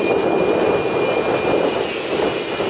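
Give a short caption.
Align T-Rex 760 electric RC helicopter in flight: a steady motor and rotor whine.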